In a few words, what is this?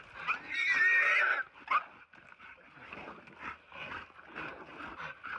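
hog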